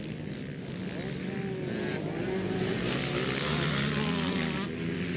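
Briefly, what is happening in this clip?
Several motocross dirt bike engines racing past one after another, revving up and down as the riders work through the corner. The sound swells and fades as each bike passes.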